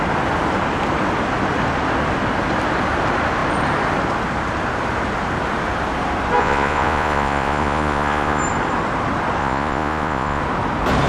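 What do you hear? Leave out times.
Steady road traffic noise from passing cars.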